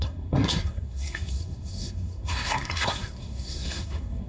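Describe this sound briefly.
Water sloshing in a cast-iron pot as it is gripped and lifted.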